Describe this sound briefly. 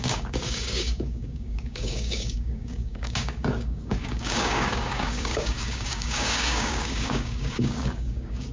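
Frothy mix of Pine-Sol, Lestoil and Murphy's Oil Soap being worked by hand: repeated swells of wet, bubbly crackling and squishing.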